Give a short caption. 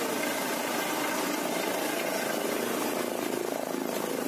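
A light helicopter with a shrouded tail rotor hovering low and settling onto the pad: steady, dense turbine and rotor-wash noise with a faint whine.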